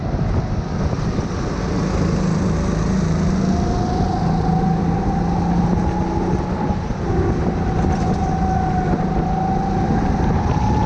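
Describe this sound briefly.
Kart engine heard onboard at speed, its pitch climbing steadily as it revs out on the straights and dropping back sharply when the driver lifts for corners, a few times over.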